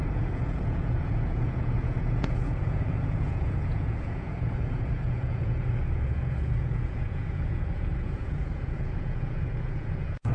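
Steady road and engine rumble inside a moving car's cabin. It breaks off for an instant near the end.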